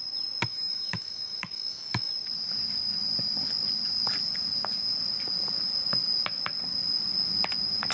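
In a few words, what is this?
mortar and pestle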